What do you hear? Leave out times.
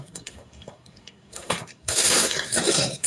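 Small metal costume jewellery pieces clinking and jangling as hands rummage through a pile of them: scattered light clicks.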